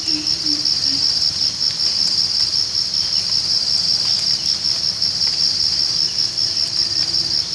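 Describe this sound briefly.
Continuous high insect trill, rapidly pulsing and unbroken.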